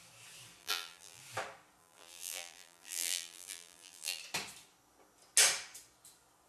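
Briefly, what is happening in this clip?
Portable air conditioner's plastic window slider panel being handled and marked out: irregular scrapes, rubs and light knocks of plastic as a straightedge and marker are worked along it.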